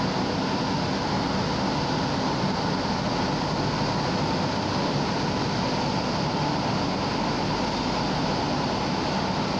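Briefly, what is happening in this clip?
Flour mill plansifter and surrounding mill machinery running with a loud, steady din, a constant hum held through it.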